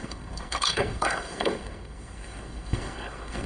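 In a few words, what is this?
intake manifold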